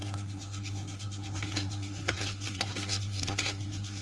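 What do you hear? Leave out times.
Metal wire whisk scraping and clicking against a plastic mixing bowl, stirred by hand in irregular strokes, over a steady low hum.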